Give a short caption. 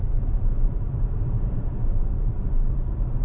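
Steady road and tyre rumble of an electric Tesla car on the move, with no engine note.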